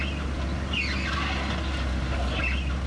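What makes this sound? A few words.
heavy machinery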